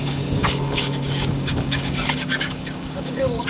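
Bow-mounted electric trolling motor humming steadily, with a run of quick high ticks near the end.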